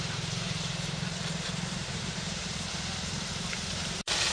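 Diesel engine of a double-decker bus running with a low, steady throb as the bus creeps forward close by.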